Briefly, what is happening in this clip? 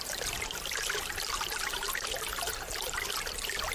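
Shallow canal water trickling and splashing steadily around a woven bamboo fish trap, with small splashes from hands working in the mud and water.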